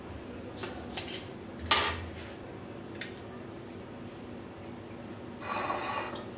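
A knife cutting through a lemon on a stone countertop, with a few clicks and one sharp knock of metal on stone about one and a half seconds in. Near the end, a hand-held lemon squeezer is pressed shut, with a short squelching hiss of juice.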